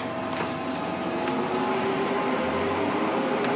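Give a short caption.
Inside an MTR M-train electric multiple unit car.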